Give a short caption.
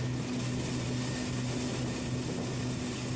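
Motorboat engine running at a steady cruising speed with a constant low hum, over the rush of the boat's churning wake.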